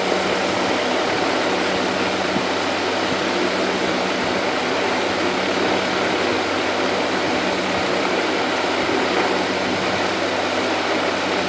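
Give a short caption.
Steady hiss of background noise with a faint low hum, like a fan or air conditioner running.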